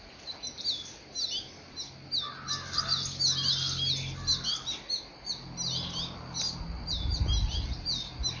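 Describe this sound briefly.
Many small birds chirping in quick, overlapping calls.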